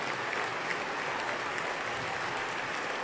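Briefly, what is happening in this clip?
Long, sustained applause from a large parliamentary assembly at steady loudness.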